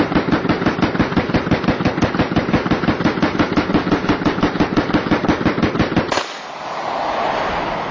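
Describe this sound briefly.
A full-auto Glock 17 9 mm pistol fed from an oversized drum magazine fires long continuous bursts.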